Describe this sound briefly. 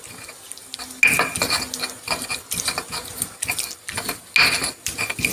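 Stone pestle grinding and knocking in a stone mortar as sambal is made, in dense runs of rubbing and knocks.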